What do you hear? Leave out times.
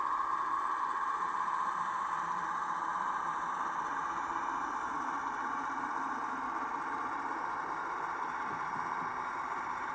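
Hornby OO gauge Sentinel model diesel running on a layout, its Loksound 4 Micro sound decoder playing a steady diesel engine sound through a small onboard speaker.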